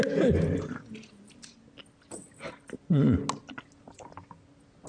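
Small clicks and handling noises from a plastic water bottle as its cap is twisted and the bottle is put down on the table, with a man's voice briefly at the start and a short voiced sound about three seconds in.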